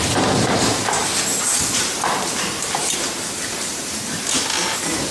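A dull thump about half a second in, then scattered knocks and clicks: stage noise from actors handling a cardboard prop coffin and walking on the stage floor.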